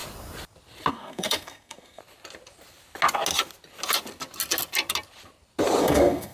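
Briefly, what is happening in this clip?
Clothes being handled: fabric rustling with scattered small knocks, and a dresser drawer sliding as folded laundry is put away.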